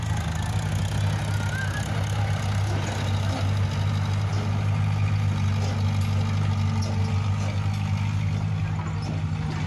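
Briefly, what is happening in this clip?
Diesel tractor engine running as the tractor pulls a loaded trolley over mud.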